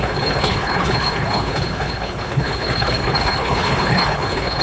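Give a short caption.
Atlas metal lathe running in back gear, drilling a large hole with a twist drill fed from the tailstock into a workpiece in a four-jaw chuck: a steady machine run with the cutting noise of the drill.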